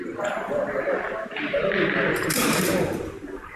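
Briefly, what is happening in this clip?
Steel pétanque boules landing on a gravel court and knocking against one another: a few sharp metallic clacks.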